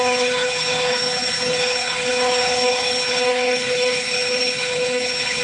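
CNC router spindle running at speed while its bit cuts a relief carving into a wooden panel: a loud, steady whine made of several held tones over the hiss of the cut.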